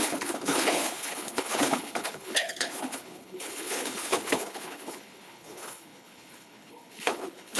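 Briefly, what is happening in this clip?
Thin wooden planks clattering and knocking against each other as they are pulled out of an old marine plywood sheet and piled up, in irregular spells of sharp strokes.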